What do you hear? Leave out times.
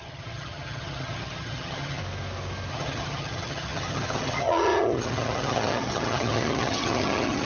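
Diesel locomotive engines droning as a train approaches, with three horn blasts.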